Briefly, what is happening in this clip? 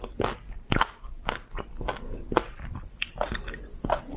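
Close-miked chewing of passion fruit pulp with black sesame seeds.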